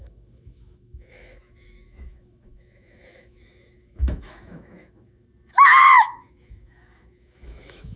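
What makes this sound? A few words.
child voice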